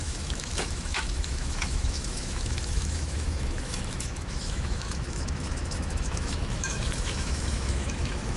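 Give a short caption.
Salmon fillets sizzling in butter in a cast iron skillet: a steady frying hiss, with a few short clicks of a metal spatula against the pan as the fillets are turned.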